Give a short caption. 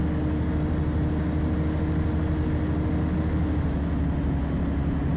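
Light aircraft's propeller engine droning in the cockpit over a rush of airflow.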